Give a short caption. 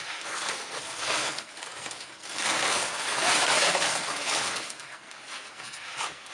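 Rustling and rubbing handling noise as used shoes are handled and set down on a pile of shoes.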